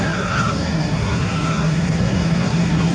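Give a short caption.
Steady outdoor background noise with a low hum under it.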